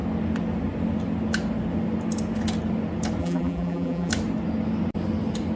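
Light, irregular metallic clicks and ticks of a hand tool tightening a knock-sensor bolt on a VQ37VHR engine block, over a steady low hum.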